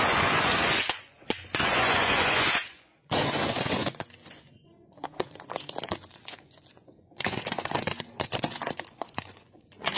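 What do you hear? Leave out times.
Small objects being crushed under a car tyre in a run of short clips.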